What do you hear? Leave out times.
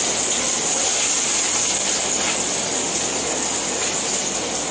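Food frying and sizzling in a pan on a gas stove, starting after a moment of silence, with a utensil stirring in the pan.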